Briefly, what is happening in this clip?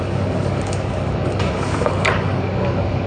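Steady low kitchen hum with a few light clicks and taps as idli moulds are handled and set down on the counter.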